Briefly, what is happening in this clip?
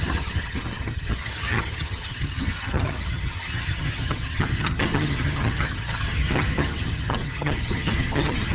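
Mountain bike rolling over rocky dirt singletrack: tyres crunching over rock and gravel, with frequent sharp knocks and rattles from the bike, over a constant low wind rumble on the handlebar camera's microphone.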